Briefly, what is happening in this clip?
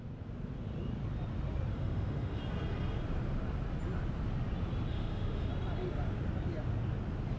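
Busy street traffic of motorbikes and cars running past.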